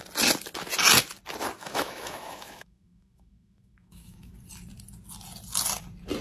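A crinkly plastic snack bag is torn open and rustled. After a brief pause, Goldfish crackers are chewed with a crisp crunch.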